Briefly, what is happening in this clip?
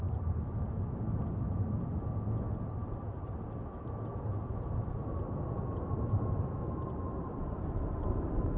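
Jet aircraft passing overhead at a distance.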